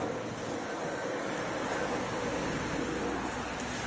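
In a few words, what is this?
road traffic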